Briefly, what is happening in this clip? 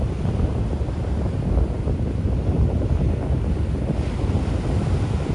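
Ocean surf breaking and washing up the beach, with wind buffeting the microphone in a steady low rumble.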